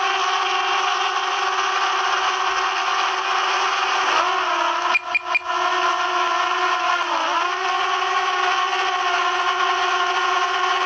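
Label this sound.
drone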